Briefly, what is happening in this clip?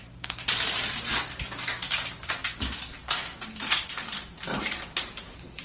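Coffee and tea packets being torn open and crinkled by hand: a run of irregular rustles and crackles.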